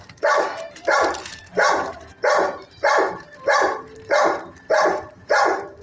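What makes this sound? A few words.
dog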